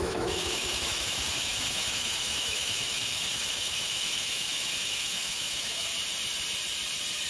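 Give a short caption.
Mountain bike rear freehub ratchets buzzing loudly as the wheel freewheels.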